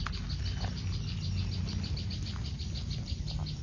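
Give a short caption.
Water gushing out of a metal outlet pipe into a pond, a steady low rumble.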